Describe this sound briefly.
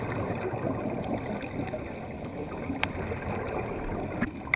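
Muffled underwater noise through a sealed camera housing: the gurgling rush of a scuba diver's exhaled bubbles from the regulator, swelling and fading in slow waves.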